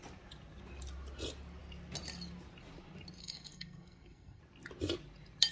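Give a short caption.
Someone eating cooked snails: scattered light clicks and clinks of cutlery on dishware.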